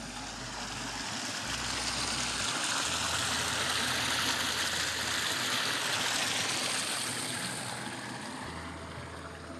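Water rushing through a narrow concrete irrigation channel. It swells to its loudest midway and then fades again.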